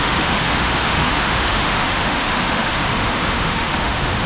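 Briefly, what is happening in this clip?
Heavy rain pouring on a city street, a dense, steady hiss.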